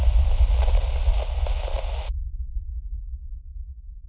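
Deep rumbling tail of an explosion fading away. The higher hiss cuts off suddenly a little over two seconds in, leaving a low rumble that dies down.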